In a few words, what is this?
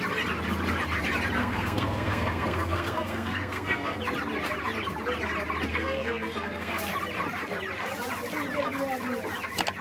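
chickens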